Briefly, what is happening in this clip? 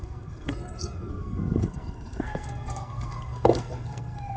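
An emergency vehicle's siren wailing in the distance, slowly rising and falling throughout.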